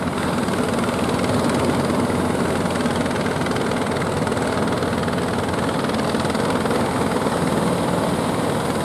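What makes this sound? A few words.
boat engine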